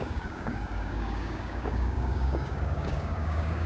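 Low rumble of road traffic, with wind buffeting the microphone and a few faint light clicks.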